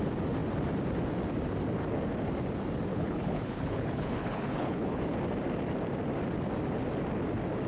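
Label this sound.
boat wind noise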